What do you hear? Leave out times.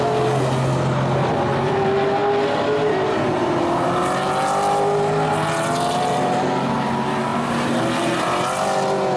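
Vintage modified race car engines running at full race pace, their pitch rising and falling again and again as the cars accelerate down the straights and lift for the turns.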